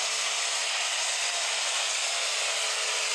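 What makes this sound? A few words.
tractor engine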